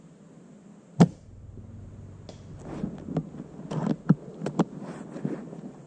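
A spring-powered airsoft sniper rifle (Classic Army SR-40 with an M160 spring) fires one shot, a single sharp crack about a second in. It is followed by a run of softer clicks and knocks, the bolt being worked for the next shot.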